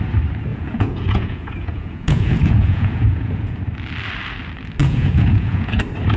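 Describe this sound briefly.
Aerial firework shells bursting one after another.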